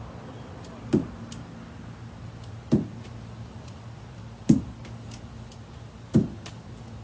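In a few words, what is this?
lacrosse stick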